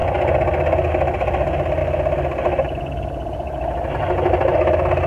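Porter-Cable scroll saw running, its blade going up and down steadily as it cuts fine detail in a wooden workpiece: a steady motor hum with the buzz of the blade in the wood. The cutting sound eases briefly about three seconds in, then picks up again.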